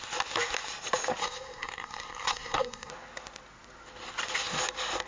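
Scattered light clicks and knocks from handling close to a webcam's microphone, with two sharp knocks a few tenths of a second apart about two and a half seconds in.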